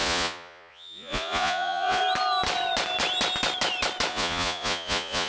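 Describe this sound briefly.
Rapid series of sharp explosive bangs.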